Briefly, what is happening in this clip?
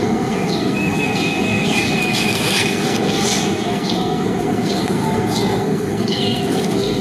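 Small birds chirping over and over, many quick high downward-sweeping chirps, over a steady background hum.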